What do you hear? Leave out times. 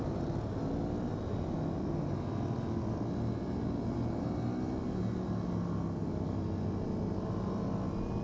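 Kawasaki Z125 Pro's single-cylinder 125 cc engine running under way.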